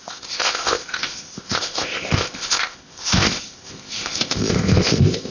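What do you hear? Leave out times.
Gold foil origami paper crinkling and rustling in the fingers as its flaps are folded up and creased, in short irregular scrunches.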